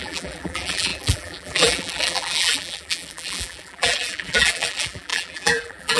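Metal trail tools, a shovel among them, digging and scraping through rocky dirt, with several sharp clinks of metal striking stone. The clearest strikes come about one and a half seconds in and about three and a half seconds in.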